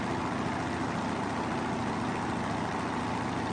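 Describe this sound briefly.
Air-cooled multi-cylinder piston aircraft engine running loud on a test stand.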